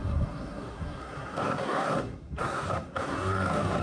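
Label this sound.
power drill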